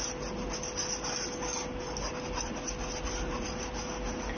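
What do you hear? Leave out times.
Wire whisk rubbing flour through a fine metal mesh sieve: a quick, continuous scratching and rasping, with a faint steady hum beneath.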